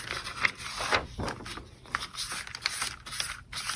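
Sponge wiping mineral oil into a sheet of printed copy paper: faint, repeated soft scraping strokes of sponge on damp paper.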